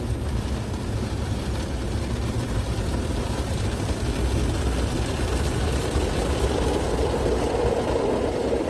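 Automatic car wash running over the car, heard from inside the cabin: a steady, loud rush of water and machinery with a low rumble, growing louder a little over halfway through.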